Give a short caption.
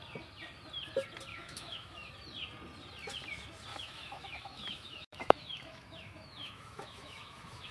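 Birds peeping throughout.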